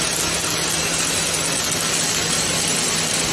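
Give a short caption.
Two robotic welding torches arc-welding heavy steel, giving a steady hiss and sizzle over a constant low hum.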